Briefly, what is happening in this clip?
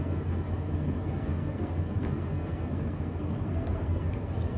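A steady low mechanical hum with a light rumble, even throughout, with a few faint clicks over it.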